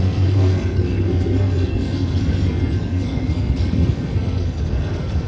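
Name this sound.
freight train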